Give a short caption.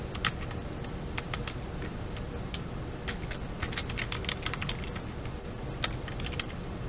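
Computer keyboard keystrokes as a line of text is typed, in irregular clusters of clicks with short pauses between words, over a faint steady low hum.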